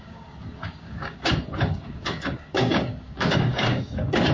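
Caterpillar 325D hydraulic excavator digging: its bucket scrapes and crunches through wet earth and stones in a quick, irregular run of loud, rough scrapes starting about one and a half seconds in, over the steady drone of its diesel engine.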